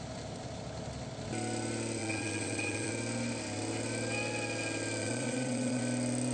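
Off-road 4x4 engine running. About one and a half seconds in, the sound changes abruptly to a louder, steadier engine drone with a high whine over it.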